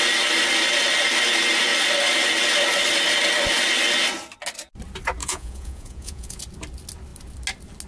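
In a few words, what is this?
drill press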